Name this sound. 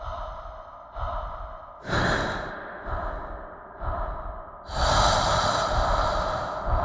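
breathing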